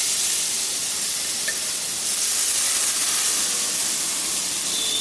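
Mashed banana stem and potato sizzling in hot oil in a kadai: a steady hiss that swells for about a second midway.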